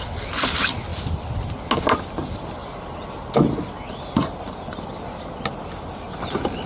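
Small knife slicing green vegetable stalks on a wooden cutting board: a few separate crisp cuts and taps of the blade on the board, the sharpest pair about one and a half seconds in, with lighter knocks spaced out after.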